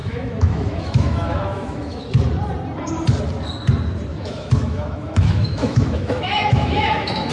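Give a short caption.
Basketball dribbled on a wooden sports-hall floor.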